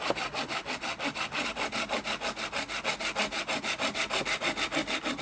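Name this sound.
hand saw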